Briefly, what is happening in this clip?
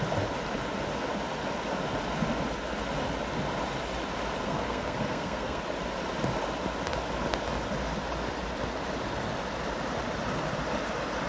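River water flowing steadily, an even rushing sound around fallen logs and over a shallow riffle.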